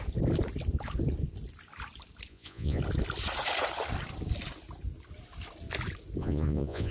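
A weighted cast net landing flat on a shallow pool, its ring of sinkers hitting the water in a spreading splash about two and a half seconds in that lasts around a second. Low rumbling thumps come and go around it, the loudest one under half a second in.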